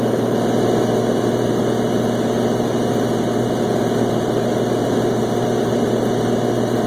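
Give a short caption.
Cessna 206 single-engine plane's six-cylinder piston engine and propeller droning steadily in flight, heard from inside the cockpit.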